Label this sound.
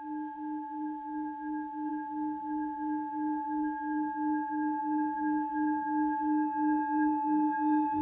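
singing bowl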